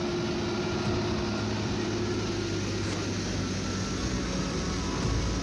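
Diesel engines of an SDLG wheel loader close by and a Mitsubishi truck stuck in mud running loud and steady, a dense low drone with a higher tone that drops out about two and a half seconds in.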